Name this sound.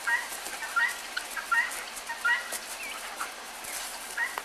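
turkey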